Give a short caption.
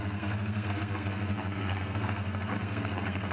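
DJI F450 Flame Wheel quadcopter's DJI 2212 motors and propellers, heard up close from the GoPro mounted on the craft: a loud, steady hum.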